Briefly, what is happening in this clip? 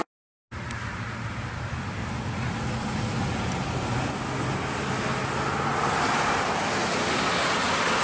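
Exhaust of a 1955 Chevrolet hot rod pulling away and accelerating, its engine note climbing in steps as it goes up through the gears.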